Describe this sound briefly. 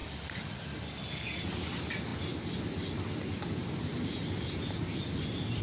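Outdoor ambience.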